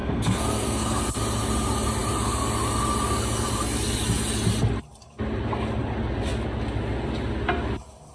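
Kitchen tap running water into a steel sink in a steady stream for about four seconds, then shut off abruptly.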